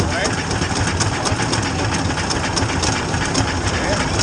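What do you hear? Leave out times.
Small race car's engine idling with a steady fast rattle while the car rolls slowly at low speed.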